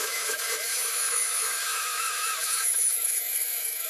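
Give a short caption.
Chinese mini lathe running while a 16 mm drill bit is fed slowly into the spinning metal workpiece. There is a steady motor whine with a wavering cutting noise.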